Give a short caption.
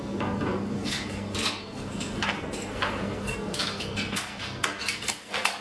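Blue-and-gold macaw's beak and claws clicking and knocking on a metal kitchen trolley as it climbs, irregular sharp taps throughout, over a steady low hum.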